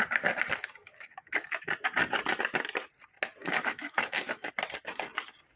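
A hand-held hacksaw blade sawing through the thin wall of a clear plastic bottle: a fast, scratchy rasp of back-and-forth strokes in four runs with short pauses between.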